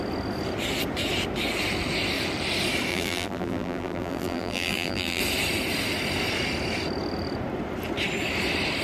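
Outdoor riverside ambience: a steady low rush of wind and water under a high, thin insect chorus. The chorus comes and goes in spells of one to three seconds, about three times.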